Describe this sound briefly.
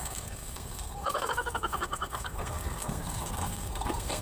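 Fish frying in oil in a small pan, with a faint crackle throughout.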